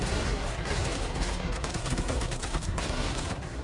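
Battle gunfire: a dense volley of rifle and machine-gun shots in rapid succession.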